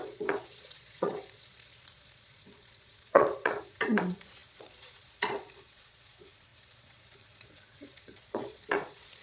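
Wooden spatula stirring and scraping sautéed vegetables around a nonstick frying pan in short, irregular strokes, the loudest a few seconds in, over a faint steady sizzle of frying.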